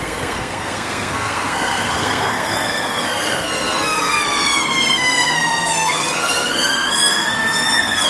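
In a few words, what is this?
siren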